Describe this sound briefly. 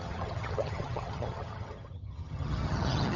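Outdoor field ambience: a steady noisy haze with small birds chirping now and then.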